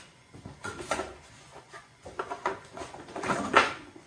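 Packaging being handled: plastic bags crinkling and cardboard shifting, with scattered light knocks, the loudest a little before the end.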